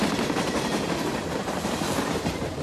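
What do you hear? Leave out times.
Freight cars of a long CSX train rolling past close by: a steady rumble and clatter of steel wheels on the rails.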